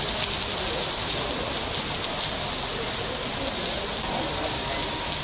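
Heavy rain falling and splashing onto a wet, puddled paved road, a steady hiss of many drops.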